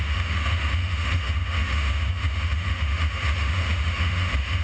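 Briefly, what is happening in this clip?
Motorcycle cruising at a steady speed: a constant low wind rumble on the camera's microphone over the hiss of engine and road, with no change in speed or revs.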